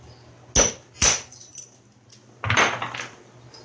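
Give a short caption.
Georgetown flint biface being worked at its edge.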